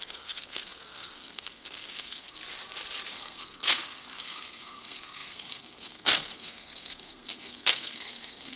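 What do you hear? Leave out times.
Dry braided sorrel leaves rustling and crinkling as they are handled in a wooden crate.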